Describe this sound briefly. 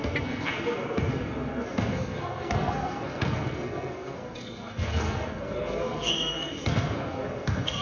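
Basketballs bouncing again and again on a sports hall's wooden court, echoing in the hall, under background voices.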